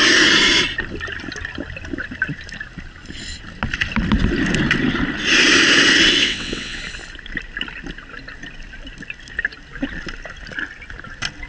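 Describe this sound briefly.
Scuba diver breathing through a regulator underwater.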